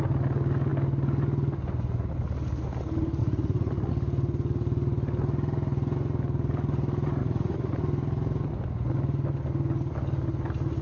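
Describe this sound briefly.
Royal Enfield Classic 350's single-cylinder engine running steadily under way.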